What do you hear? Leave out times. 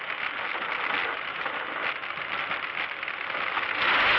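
Cockpit noise of an MCR01 light aircraft rolling out after landing, its engine and propeller running steadily at low power.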